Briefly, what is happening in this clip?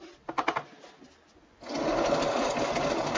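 Bench drill press running and boring a hole in a wooden block with a twist bit.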